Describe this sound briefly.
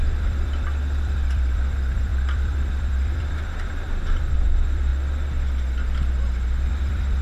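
Vintage Dodge Power Wagon truck driving on a trail.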